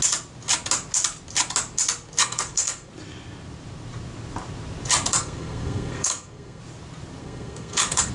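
A Kodak Retina IIIc's Synchro-Compur leaf shutter being cocked and fired by hand at its 1/8-second setting: a quick run of sharp small metallic clicks in the first three seconds, then a few more clicks and pairs of clicks. The firing is a test of the slow speed by ear after the retard gear train was adjusted, and the repairer judges it slightly fast.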